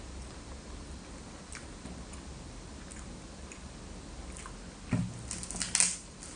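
Close-miked eating sounds of a person chewing a donut: quiet mouth clicks at first, then a few louder wet smacks in the second half, the sharpest just before the end as fingers are licked.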